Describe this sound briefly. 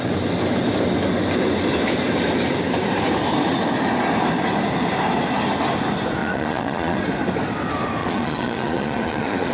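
Double-stack container cars of a CSX intermodal freight train rolling past close by: a steady rumble of steel wheels on the rails that does not let up.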